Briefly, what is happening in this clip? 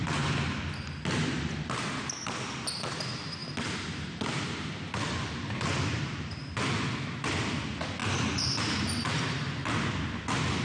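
Two basketballs dribbled together on a hardwood gym floor.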